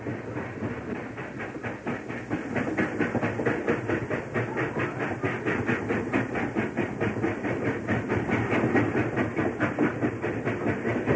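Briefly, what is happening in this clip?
Pennsylvania Railroad K4s steam locomotive and its passenger train passing at speed.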